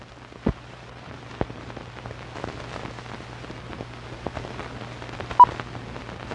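Soundtrack of an old film countdown leader: a faint hiss and crackle over a steady low hum, with scattered clicks and pops. A single short high beep sounds about five and a half seconds in, the sync beep of the countdown.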